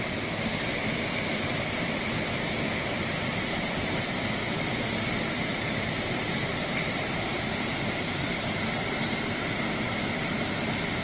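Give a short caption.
Steady rush of stream water pouring over a small concrete weir.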